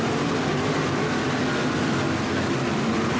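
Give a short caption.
A field of 305 sprint cars' V8 engines running hard at racing speed around a dirt oval, several engines blending into one steady, loud drone.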